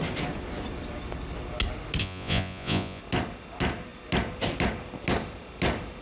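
Claw hammer striking a part under a car's dashboard in a steady series of sharp blows, about two a second, starting about one and a half seconds in.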